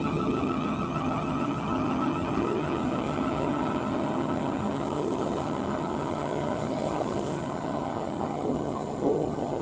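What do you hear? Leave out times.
Southeastern Networker electric multiple unit pulling away from the platform: an electric whine over a steady rolling rumble.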